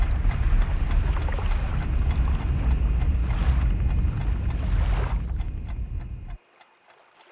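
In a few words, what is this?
boat wind noise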